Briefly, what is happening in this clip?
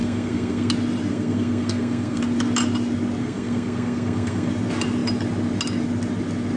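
A metal spoon clinking now and then against a bowl as tomato-paste sauce is stirred.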